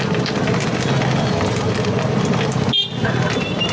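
Onion pakodas sizzling and crackling as they deep-fry in a large kadai of hot oil, with busy street noise behind. A sharp click about three seconds in.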